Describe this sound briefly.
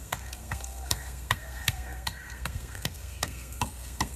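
Wooden pestle pounding in a small mortar.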